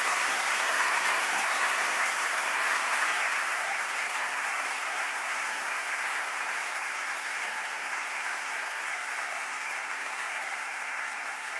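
Audience applauding steadily, a dense clapping that eases off slightly toward the end.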